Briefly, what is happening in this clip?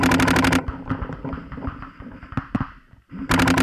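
Paintball marker firing strings of rapid shots at very close range.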